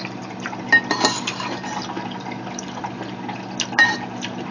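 A metal spoon clinking against a plate while scooping up soup broth: a few light ringing clinks, the sharpest about a second in and about four seconds in, with small wet scraping sounds between.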